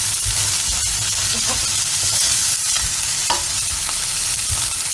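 Sweet corn and capsicum frying with flour in a non-stick pan: a steady sizzle while a wooden spatula stirs and scrapes through them, with a few sharp taps of the spatula on the pan. The flour is being sautéed to cook it through.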